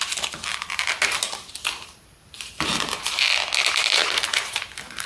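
Plastic lure packet crinkling and rustling with small sharp crackles as it is torn open by hand. It goes quiet for a moment about two seconds in, then the crinkling is densest just past the middle.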